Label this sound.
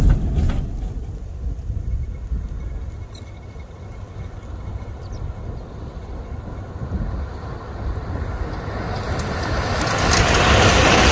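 tow truck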